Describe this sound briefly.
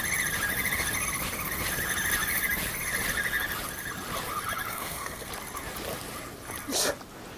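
Gusty wind blowing across the microphone.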